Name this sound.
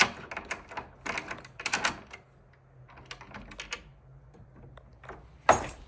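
door lock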